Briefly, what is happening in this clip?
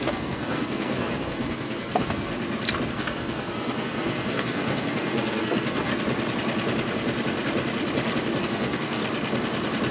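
Steady rushing background noise on a small boat at sea.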